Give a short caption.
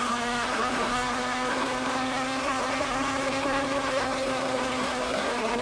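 Motorcycle engine running steadily at road speed under a loud rush of wind and road noise. The engine note rises a little, eases back.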